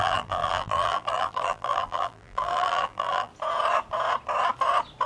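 A hen clucking over and over in a fast, unbroken run of short calls, about three a second.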